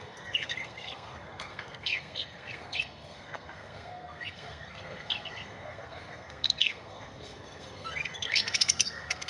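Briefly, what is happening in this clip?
Several budgerigars chirping: short, high chirps in irregular bursts.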